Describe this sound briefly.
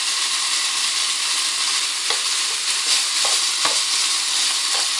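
Diced ham, mushrooms, onion and garlic sizzling in a hot frying pan as tomato paste is stirred in to toast, a steady frying hiss. The spatula taps and scrapes lightly against the pan a few times.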